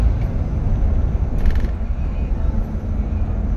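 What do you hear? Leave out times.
A road vehicle on the move: the steady low rumble of engine and road noise, with a few short knocks and clicks.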